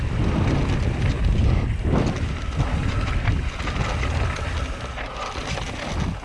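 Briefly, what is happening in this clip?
Wind rushing over the microphone on top of the rumble of a mountain bike's tyres rolling fast down a dirt trail.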